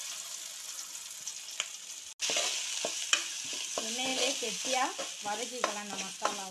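A metal spoon stirs and scrapes ground masala paste frying in oil in a steel kadai. A steady sizzle is broken by rapid clicks and scrapes of the spoon on the pan, and it gets louder after a sudden cut about two seconds in.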